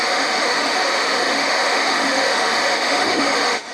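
Goodmans Quadro 900 portable radio hissing with static while tuned between stations; the hiss cuts off suddenly near the end as a station comes in.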